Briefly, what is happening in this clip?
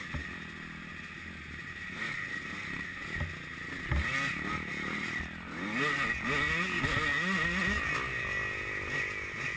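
Motocross bike engine heard from a camera mounted on the bike, revving up and down over and over as the rider accelerates and backs off.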